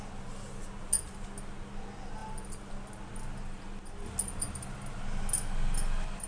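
Bangles on a working wrist giving small scattered clinks as hands pinch and fold the edge of soft dough, over a steady low hum.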